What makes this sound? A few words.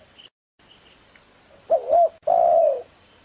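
dove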